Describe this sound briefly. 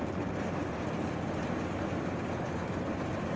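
Kubota tracked combine harvester running steadily while cutting and threshing rice: a dense, even machine noise with a low steady hum beneath.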